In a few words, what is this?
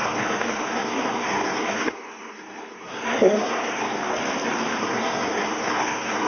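running water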